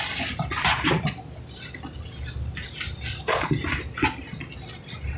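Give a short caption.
Wet sponges being squeezed and rubbed in a tub of thick, creamy cleaner suds: irregular squelching and squishing of soapy foam.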